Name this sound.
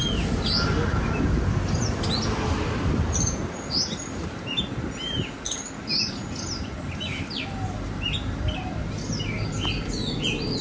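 birds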